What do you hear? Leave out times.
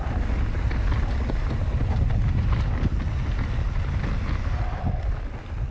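Wind rushing over the camera microphone and tyre rumble from a mountain bike riding fast down dirt singletrack, with scattered knocks and rattles from the bike over bumps.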